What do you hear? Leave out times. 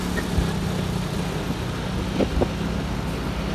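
Motorcycle engine running steadily while riding through traffic.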